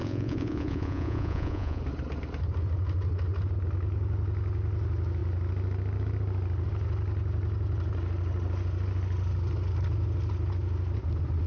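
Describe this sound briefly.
Harley-Davidson Sportster XL1200C's air-cooled V-twin engine running loud through a short open exhaust pipe with little backpressure, while the motorcycle is ridden along a dirt trail.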